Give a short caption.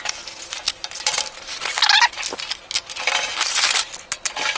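Backing liner being peeled off adhesive anti-slip traction tape and the tape laid onto steel checker plate: irregular crackling and crinkling in bursts.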